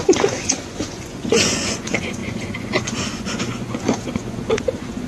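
Two guinea pigs sniffing each other nose to nose: faint breathy sniffs with a few very short, soft squeaks and light ticks.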